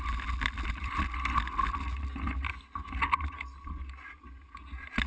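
Low, steady wind rumble on the camera microphone, with scattered knocks and crunches from a mountain bike being moved along a gravel track. The rumble eases about halfway through, and a few sharp knocks come near the end.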